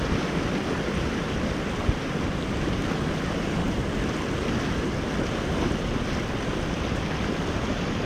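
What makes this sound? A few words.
river water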